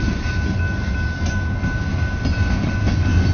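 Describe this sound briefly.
Freight cars of a slow manifest train rolling past at a grade crossing: a continuous low rumble of steel wheels with irregular clacks and knocks, and a thin steady high tone over it.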